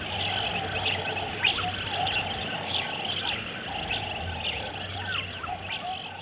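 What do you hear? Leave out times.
Dense outdoor chorus of many birds chirping and calling.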